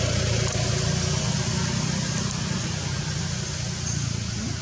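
An engine running steadily, a low rumble.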